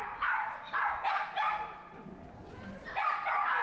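A dog barking excitedly in quick series: about five sharp barks in the first second and a half, a short lull, then three more near the end.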